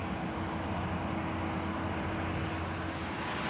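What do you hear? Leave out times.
Boeing 737-800's CFM56-7B turbofan engines running at taxi power: a steady jet whine over a low rumble.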